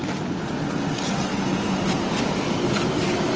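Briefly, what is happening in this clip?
A motor running steadily nearby, with faint scattered clicks and rustles.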